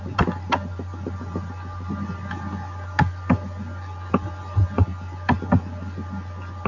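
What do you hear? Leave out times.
Irregular soft clicks and light knocks, from computer mouse clicks and handling, over a steady low electrical hum.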